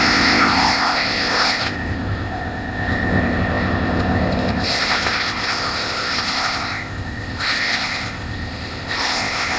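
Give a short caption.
Cangini hydraulic stump grinder attachment on a mini excavator grinding a tree stump.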